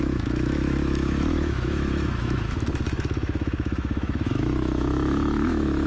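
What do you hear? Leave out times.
Off-road dirt bike engine running hard under a rider.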